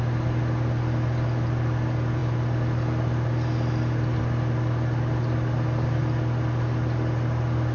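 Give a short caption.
Birdbath fountain's small pump humming steadily under running, trickling water, with a few faint splashes as a finch bathes.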